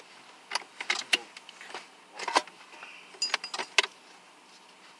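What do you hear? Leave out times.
Irregular clicks, knocks and rattles inside a vehicle cabin as it moves over rough, snowy ground.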